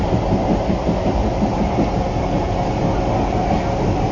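Inside the motor car of an SMRT C651 train running on the line: a steady rumble of wheels on rail with a humming traction-motor tone over it.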